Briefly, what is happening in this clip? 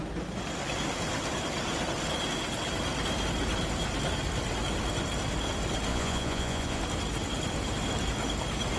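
A 1911 Case 36 x 58 inch grain separator threshing oat bundles, running steadily under belt power with a continuous mechanical clatter and rumble. A thin high whine comes and goes.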